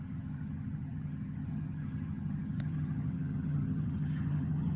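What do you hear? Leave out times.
Beech Bonanza's 300-horsepower six-cylinder piston engine and propeller running at low taxi power, a steady low drone.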